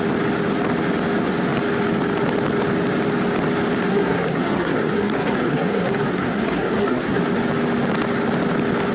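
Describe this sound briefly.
Cessna 150's four-cylinder Continental O-200 engine and propeller running steadily in level flight, heard inside the small cabin as a loud, constant drone with a few steady hum tones over a rush of noise.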